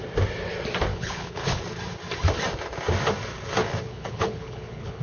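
Sony MHC-ZX30AV's CD changer mechanism cycling through its disc trays, a quiet string of soft mechanical clicks about every half second or so, driven by makeshift elastic bands fitted in place of its worn belts.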